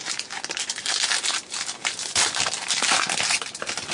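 Foil wrapper of a Topps Platinum football card pack being torn open and crinkled by hand, in irregular crackling bursts that grow louder about a second in.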